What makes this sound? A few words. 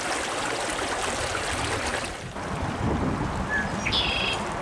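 creek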